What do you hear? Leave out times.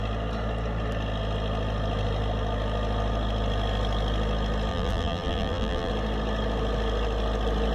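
Backhoe loader's diesel engine running steadily while the machine pushes soil with its front bucket.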